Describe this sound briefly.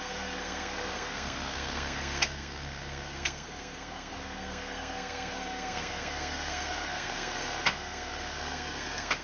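Engine-driven hydraulic power unit running steadily to drive a static pipe-bursting machine.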